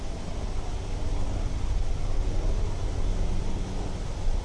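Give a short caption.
A vehicle engine idling: a steady low hum with no change in speed.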